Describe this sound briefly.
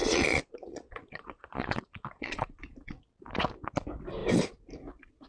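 Close-miked slurping and chewing of wide sweet-potato starch noodles (kuan fen) in sesame-chili sauce, wet mouth sounds coming in irregular bursts.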